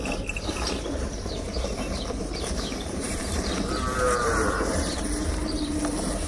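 Hand-milking a Gir cow: rhythmic squirts of milk hitting the milk in a steel pail. A cow moos briefly about halfway through, and another moo begins at the very end.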